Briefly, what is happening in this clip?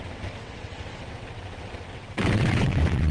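A single artillery gun shot on an old film soundtrack: a low rumble.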